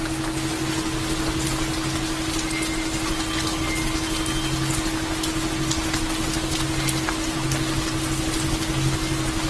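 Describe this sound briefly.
Steady rain falling, a dense patter of drops hitting a surface, over a steady low hum.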